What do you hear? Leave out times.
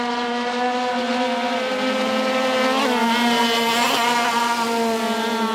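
Radio-controlled model racing boats' small two-stroke engines running flat out, a steady high-pitched buzz whose pitch dips and rises slightly as the boats turn.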